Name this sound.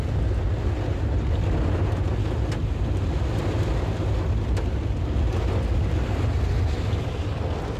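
wind noise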